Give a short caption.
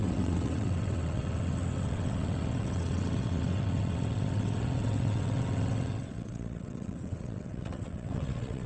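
Can-Am Spyder three-wheeled motorcycle engine running on the move, with wind noise.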